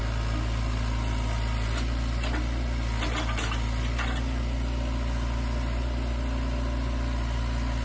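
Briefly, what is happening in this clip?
Sany excavator's diesel engine running steadily, with a few sharp knocks scattered through.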